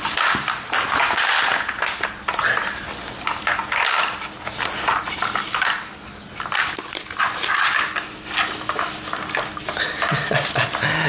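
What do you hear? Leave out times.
Siberian husky working a stacked plastic treat-puzzle toy with its nose.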